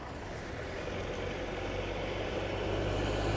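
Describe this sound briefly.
City street traffic: cars passing on the road, the rumble swelling and fading.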